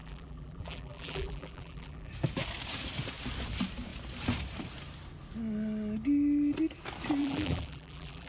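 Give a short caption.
Rubbish in a dumpster being rummaged with a stick: plastic bags and packaging rustling, with scattered knocks and clunks as items are poked and shifted.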